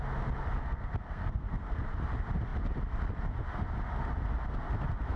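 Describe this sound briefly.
Audi TT 3.2 V6 exhaust while driving, a steady low drone under loud road and wind rush. The drone swells and fades a few times.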